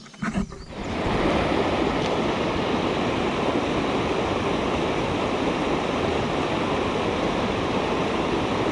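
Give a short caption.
Shallow stream water rushing over rocks in a riffle.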